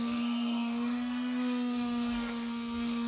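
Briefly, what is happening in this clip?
Electric palm sander (a small triangular detail sander) running against a chalk-painted wooden table leg, sanding through the paint to distress the edges.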